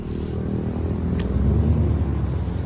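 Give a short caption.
Street traffic: a car passes close by.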